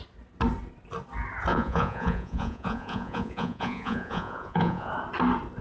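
A knife scraping the skin of a whole trout to clean off the slime, a rasping scrape mixed with sharp knocks of the knife and fish against the counter, the loudest about two seconds in and near the end.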